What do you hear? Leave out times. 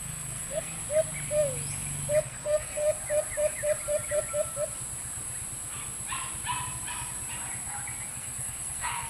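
White-eared brown dove calling.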